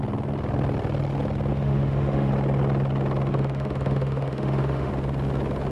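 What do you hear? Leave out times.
Helicopter in flight heard from inside its cabin.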